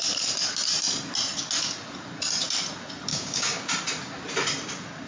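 A long-coat chihuahua's claws clicking on hard flooring as she trots, a quick run of clicks for about two seconds, then slower scattered clicks as she steps into and around a plastic pet dryer box.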